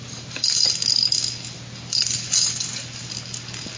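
A hand-held toy rattle shaken in two short bursts, the first about half a second in and the second just past two seconds.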